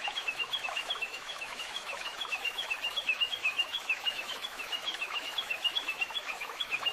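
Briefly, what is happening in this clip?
Small birds chirping in quick, repeated short notes.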